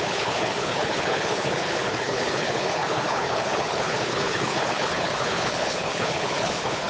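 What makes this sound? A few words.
freight train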